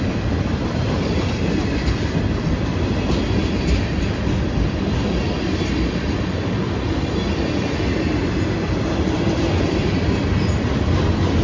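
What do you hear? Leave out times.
Freight train cars (boxcars, tank cars, covered hoppers) rolling past close by: a steady rumble and clatter of steel wheels on rail.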